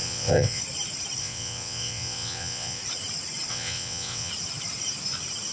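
Steady high-pitched chorus of night insects, such as crickets, running on without pause.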